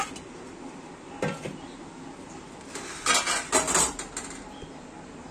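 Stainless steel dishes clinking: a few single light knocks, then a burst of clattering about two and a half seconds in that lasts about a second.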